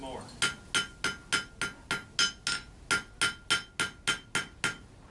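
Blacksmith's hammer striking red-hot steel on an anvil to draw out a point: a steady run of blows, about three a second, each with a short ring from the anvil, starting about half a second in and pausing briefly near the end.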